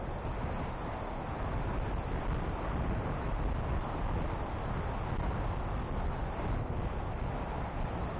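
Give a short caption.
Loud, steady wind buffeting the microphone of a camera on a moving bicycle.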